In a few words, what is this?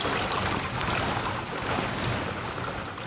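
waves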